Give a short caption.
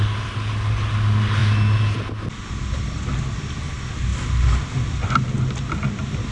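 A boat engine running steadily with a low hum, under wind noise and water.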